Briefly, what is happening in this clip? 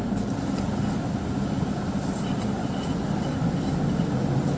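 A steady low hum with hiss, and light scattered clicks and taps as a thin fishing rod tip is handled.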